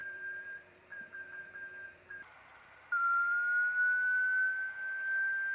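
Morse-code tone of a one-transistor crystal-controlled CW transmitter with a large HC6 crystal, heard as a receiver beat note. First come a few short keyed tones. From about three seconds in there is a louder, long key-down tone that starts lower and slowly drifts up in pitch.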